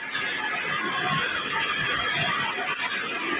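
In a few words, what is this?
television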